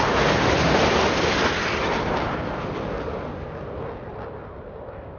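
A long rumbling, explosion-like blast with crackles, loudest about a second in and then fading away over several seconds.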